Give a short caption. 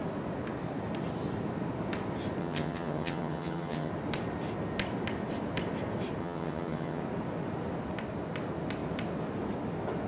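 Chalk on a blackboard: short taps and scrapes as lines and tick marks are drawn, a few clicks at a time, over a steady low room hum.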